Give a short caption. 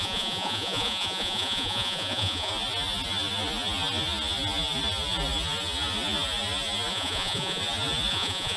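Compressed-air gravity-feed paint spray gun spraying paint, giving a steady hiss with a high whine.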